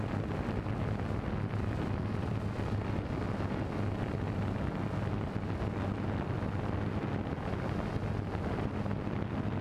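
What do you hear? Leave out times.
Quadcopter drone's electric motors and propellers running steadily in flight, a constant hum with wind noise on the camera's microphone.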